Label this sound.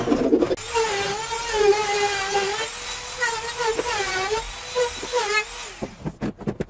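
power tools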